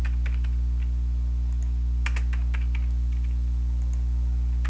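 Computer keyboard typing in a few short runs of keystrokes, over a steady low electrical hum.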